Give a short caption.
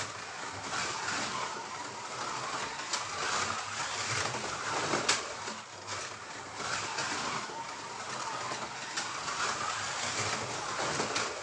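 Scalextric 1:32 slot car lapping the plastic track: its small electric motor whines and its tyres and pickup run noisily over the track, swelling and easing as it speeds up and slows for the corners.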